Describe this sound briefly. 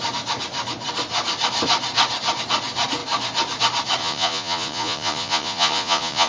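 Hacksaw cutting a small wooden block held in a bench vise, with quick, even back-and-forth strokes of the blade rasping through the wood.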